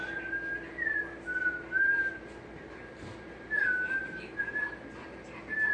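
A slow whistled tune: a run of held notes with small slides up and down between them, over a steady low hum.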